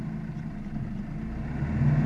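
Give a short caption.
A vehicle's engine running at low revs.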